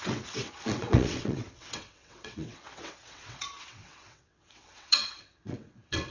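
Gloved hands wiping a steel flexplate with paper towels, rubbing off the oven-cleaner-loosened grime, with a few short metallic clinks near the end as the plate shifts on the workbench.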